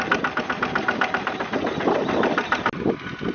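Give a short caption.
Single-cylinder diesel engine of a two-wheel walking tractor chugging under load while it pulls a trailer of rice sacks through mud.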